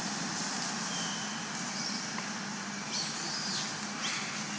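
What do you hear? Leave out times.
Steady outdoor background noise with a low hum, and a few faint, brief high chirps scattered through it.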